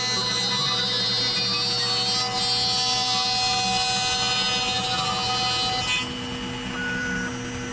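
Compact trim router on a LongMill Mk2 CNC router running steadily as it carves a wooden sign, with the dust-extraction vacuum running as well. It is a steady whine over hiss, and it drops in level about six seconds in.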